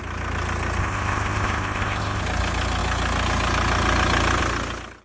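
A 1.9-litre four-cylinder turbo-diesel engine idling steadily, with a hydrogen-oxygen carbon-cleaning hose feeding its intake; the sound cuts off shortly before the end.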